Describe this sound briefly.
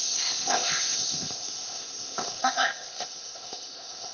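Pembroke Welsh Corgi puppies, eight weeks old, giving a few short whimpers and yips.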